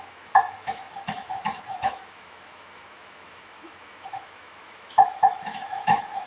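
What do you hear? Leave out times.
Chef's knife chopping fresh parsley on a wooden cutting board.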